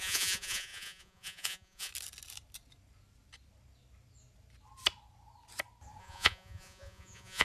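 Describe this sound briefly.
A blade scraping rust and residue off the steel top plate of a loudspeaker magnet assembly, in a couple of short scraping strokes.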